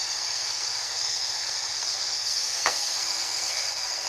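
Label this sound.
band saw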